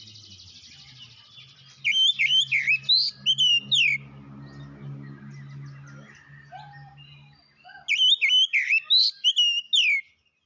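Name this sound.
magpie-robin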